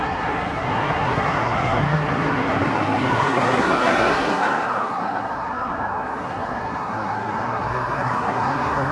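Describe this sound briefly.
Steady city freeway traffic: cars' tyres and engines running continuously.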